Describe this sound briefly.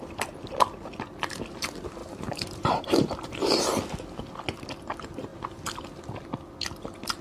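Close-miked eating sounds: biting into and chewing a large piece of glazed roast meat.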